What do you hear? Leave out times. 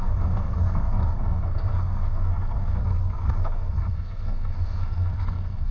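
Toyota 4Runner driving up a muddy, snowy dirt trail: quieter cab noise with a few clicks.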